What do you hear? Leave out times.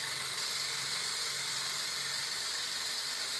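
Pneumatic wrench blipped a few times.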